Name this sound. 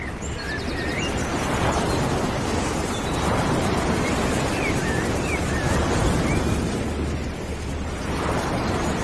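nature ambience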